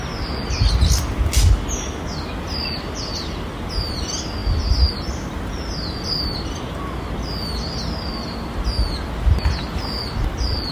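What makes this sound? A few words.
birds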